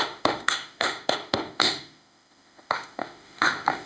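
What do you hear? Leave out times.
Tap shoes on a wooden floor.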